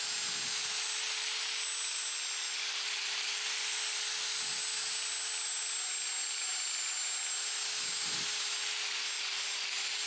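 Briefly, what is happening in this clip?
Angle grinder fitted with a tube-sanding belt attachment running, a steady high whine over the hiss of a 400-grit belt sanding a 5/8-inch stainless steel bar.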